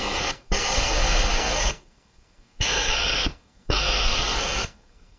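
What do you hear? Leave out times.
Hot air rework station blowing through a medium nozzle at 500 degrees onto a large laptop graphics chip to reflow its solder balls.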